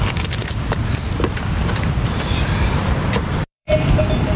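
A steady low rumble with scattered sharp clicks and knocks from a metal ladle stirring in a large aluminium pot of boiling food over a wood fire. The sound drops out for a moment a little past halfway.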